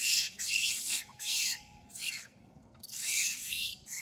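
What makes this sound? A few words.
monkey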